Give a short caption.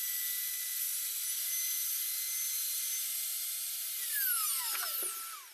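CNC machine's router spindle running at high speed with a steady high-pitched whine, milling black acrylic sheet.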